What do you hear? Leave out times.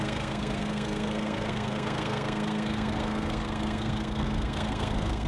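Small gasoline lawn mower engine running steadily at a constant speed while the remote-controlled mower cuts grass.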